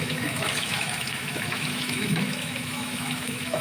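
Anchovies deep-frying in hot oil, a steady sizzle with crackles, and a few knocks of a slotted spoon against the pan as the fish are turned.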